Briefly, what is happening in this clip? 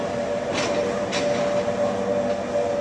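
Workshop machinery running with a steady humming whine, and sharp metallic knocks and hammer blows striking now and then.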